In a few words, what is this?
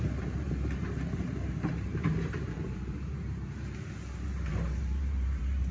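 excavator engine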